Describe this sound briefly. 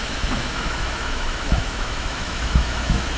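Steady hiss of steam escaping low at the front of a standing steam locomotive.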